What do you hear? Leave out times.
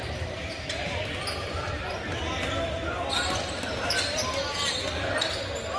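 Basketball game ambience in a large hall: a ball bouncing on the hardwood court amid echoing voices of players and spectators.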